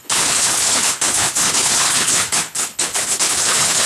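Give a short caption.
Ground fountain firework crackling.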